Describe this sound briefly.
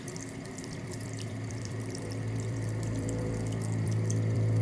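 Tap water running into a bathroom sink.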